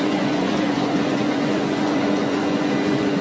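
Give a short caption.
CNC router spindle running at steady speed, giving a steady two-note hum over an even hiss.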